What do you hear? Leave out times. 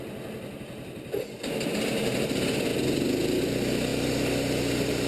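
Wood-Mizer LT15 portable band sawmill's engine running steadily.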